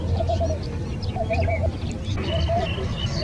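Birds calling: a short, low warbling call repeated about once a second, with scattered higher chirps and trills from other birds over it.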